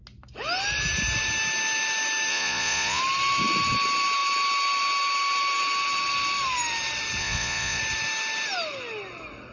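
An iMMDOKIN Vacuum Pro 1 cordless handheld vacuum is switched on, and its motor spins up to a steady high whine. The pitch steps up about three seconds in as the vacuum is switched to strong mode, then drops back to regular mode about seven seconds in. Near the end the vacuum is switched off and the motor winds down.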